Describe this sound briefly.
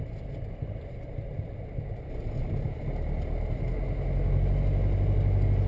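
Piper PA-28 Cherokee's piston engine and propeller running, heard in the cockpit as the plane rolls across grass after landing.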